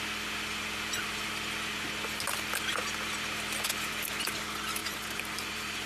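Several light clicks and taps of small tools being handled and set down on a workbench, bunched between about two and five seconds in, over a steady hum.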